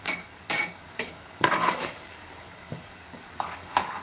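Metal fireplace tongs clinking and scraping against logs and a metal tray in a wood fire: a run of sharp clanks, some ringing briefly, with a longer scraping rattle about one and a half seconds in.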